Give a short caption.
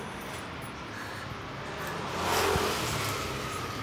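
Street traffic.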